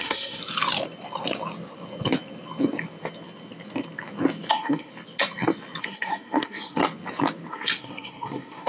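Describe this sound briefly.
Close-miked mouth sounds of a person eating rice and fish curry by hand.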